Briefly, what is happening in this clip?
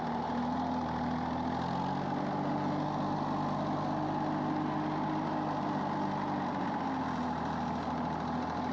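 Compact tractor engine running as the tractor drives, its speed rising and falling several times, with a steady higher whine over it.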